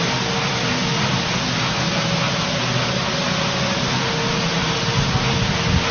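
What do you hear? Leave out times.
Steady hiss with a faint steady hum tone and a low rumble underneath.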